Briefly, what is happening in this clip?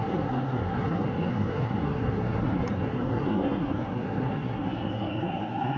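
Microlino electric microcar driving at about 70 km/h, heard from inside its cabin: steady road and wind noise under a high drivetrain whine that sinks slightly in pitch as the car eases off.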